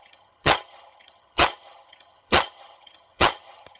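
Four shots from a GSG Firefly .22 pistol, about a second apart, each with a short ring-out. It is firing light 36-grain copper-plated hollow points, which cycle the slide only some of the time.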